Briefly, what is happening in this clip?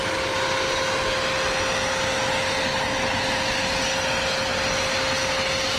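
Small gas turbine engine of a Vario MD600N scale model helicopter running steadily: a constant whine over a rushing hiss.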